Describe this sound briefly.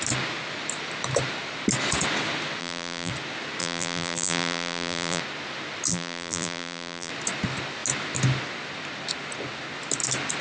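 Slow, uneven typing on a computer keyboard: single key clicks and short quick runs with pauses between them, over a faint steady room hum.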